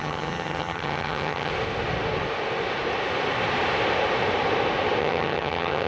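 Airbus A330neo's Rolls-Royce Trent 7000 jet engines, a loud steady roar that builds slightly over the first few seconds as the airliner comes in to land.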